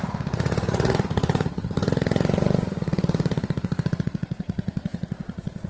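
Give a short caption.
1952 Tobec motorcycle engine running at low speed, the throttle opened and closed again and again so the revs keep rising and dropping back.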